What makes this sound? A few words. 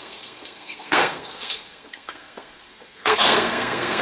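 washing machine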